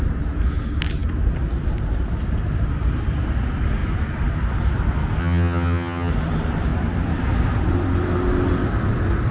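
City street ambience: the steady rumble of passing road traffic.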